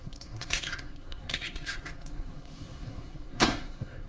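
Light clicks and rustles of a cracked egg being opened over a glass mixing bowl, then one sharper clink near the end.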